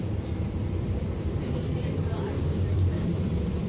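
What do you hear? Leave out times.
Inside a 2007 New Flyer D40LFR diesel city bus.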